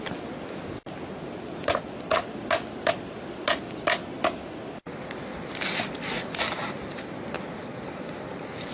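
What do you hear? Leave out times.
Knife chopping against wood.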